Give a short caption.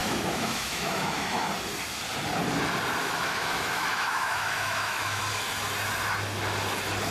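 High-pressure jet wash spraying water onto a truck cab.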